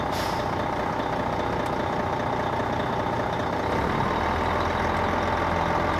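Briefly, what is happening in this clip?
Detroit Diesel Series 60 diesel engine of a 2002 MCI D4000 bus running while the bus is under way, heard from inside the rear of the bus near the engine.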